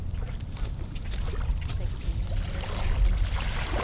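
Legs wading through shallow lake water, the splashing getting louder from about two and a half seconds in, over a steady low rumble of wind on the microphone.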